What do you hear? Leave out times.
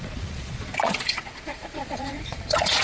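Water poured from a pot into a stainless steel basin of leafy herbs, splashing onto the leaves in spells.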